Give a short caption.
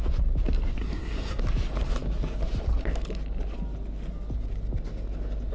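A foam-padded cloth camera wrap rustling and scraping as it is folded and pressed around a camera on a table.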